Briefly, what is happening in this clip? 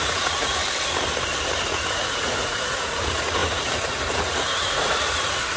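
Zeeksaw battery-powered mini chainsaw with a 6-inch bar cutting through a 5-inch-thick tree.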